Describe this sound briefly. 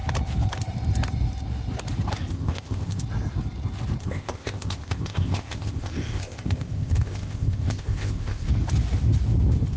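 Jungle scene from a film soundtrack: a heavy low rumble under crackling, snapping and thudding.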